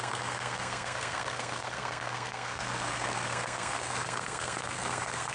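Steady rain falling on the tent, a dense, even patter of many small drops, with a steady low hum underneath.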